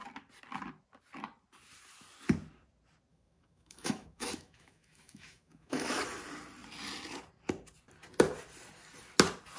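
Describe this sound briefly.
Hands unpacking a cardboard shipping box and bubble-wrapped parcel: irregular rustling, crinkling and tearing of packaging, with sharp knocks of the box and short quiet pauses between.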